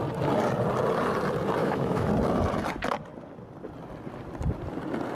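Skateboard wheels rolling on asphalt for about three seconds, then one sharp clack of the board striking the pavement as a shove-it is attempted.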